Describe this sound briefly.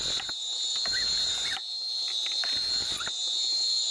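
Night-time rainforest insect chorus: a steady, shrill drone at one pitch.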